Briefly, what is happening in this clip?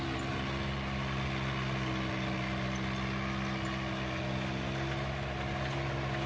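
VST Shakti Mitsubishi mini tractor's diesel engine running steadily under load, driving a heavy rotavator that tills the soil.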